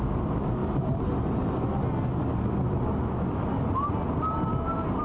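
Steady drone of road and engine noise inside the cabin of a Chevrolet Aveo cruising on a highway, mostly low in pitch and unbroken.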